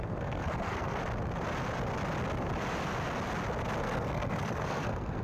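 Steady rushing wind noise buffeting the microphone of a camera on a moving motorcycle, with the low rumble of the ride beneath it.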